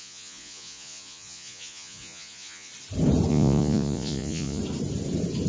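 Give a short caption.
Heavy thunderstorm rain pouring steadily.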